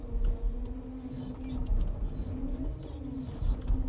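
Scania timber truck's diesel engine running, its pitch rising and dipping every second or so as the revs change, over a low rumble.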